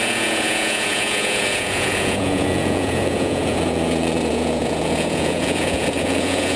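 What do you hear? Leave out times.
Rotax 125cc two-stroke single-cylinder kart engine at racing speed, its revs climbing and falling several times as the kart accelerates out of corners and slows for the next.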